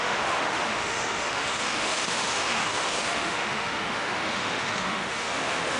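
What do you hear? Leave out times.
Steady, even rushing background noise outdoors, with no single sound standing out.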